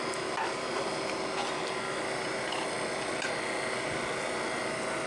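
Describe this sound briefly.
A few sharp clinks and scrapes of a metal utensil on a plate and baking pans, three of them louder.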